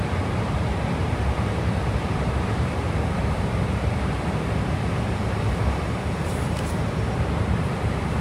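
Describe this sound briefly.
Scania V8 truck driving on the road, its engine and road noise heard as a steady low drone from the cab.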